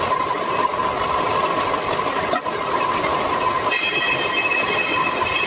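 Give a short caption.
Bench-mounted table saw running with a steady high whine as boards are fed through it to be cut.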